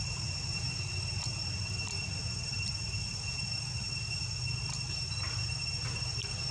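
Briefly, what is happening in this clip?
Woodland ambience: a steady high insect drone of two unbroken, shrill tones, over a steady low rumble, with a few faint clicks scattered through.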